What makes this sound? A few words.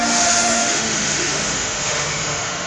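car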